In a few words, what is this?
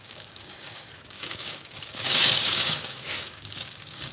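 plastic bag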